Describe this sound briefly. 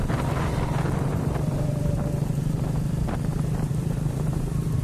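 Old Honda underbone motorcycles' small single-cylinder four-stroke engines running steadily at cruising speed, with wind buffeting the microphone in gusts.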